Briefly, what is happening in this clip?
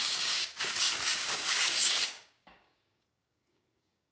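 Pressurised spray hissing through a thin nozzle as a small motorcycle fuel tap is blasted clean.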